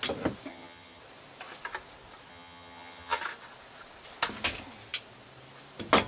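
Metal wire from a coil clicking and snapping as it is handled at a plastic bucket and cut with pliers: a handful of sharp, irregular clicks, the loudest cluster about four and a half seconds in.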